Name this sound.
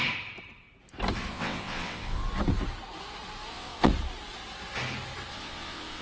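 sunroof motor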